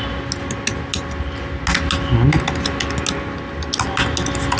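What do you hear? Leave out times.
Computer keyboard being typed on in short, irregular bursts of clicking keystrokes.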